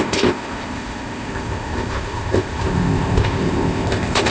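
Hard plastic clicks and knocks of a print drum (imaging unit) being pushed and seated into a Samsung color laser printer: two sharp knocks at the start, a single click in the middle, and two more near the end.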